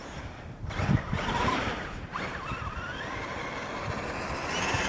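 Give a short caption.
Traxxas Summit RC truck's electric drivetrain whining, the pitch rising and falling again and again with the throttle, over the noise of its tyres on snow and ice.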